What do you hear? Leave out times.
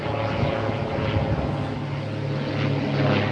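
A propeller aircraft drones steadily, its engine note wavering slowly in pitch.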